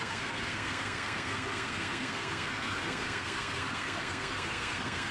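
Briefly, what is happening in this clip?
Water poured from a cooking pot over a dog in a bathtub.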